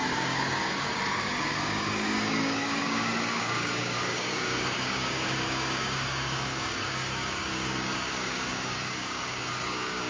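Mercedes E220 CDI's four-cylinder turbodiesel running on a rolling-road dynamometer, its tyres spinning the rollers at speed: a loud, steady rushing noise, rising a little in pitch at first.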